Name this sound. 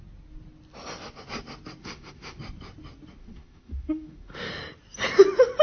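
panting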